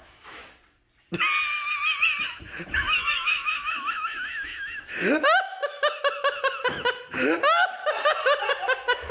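High-pitched laughter that starts suddenly about one and a half seconds in: first a long wavering, trilling stretch, then a rising whoop into rapid ha-ha pulses, about five a second, which cuts off abruptly near the end.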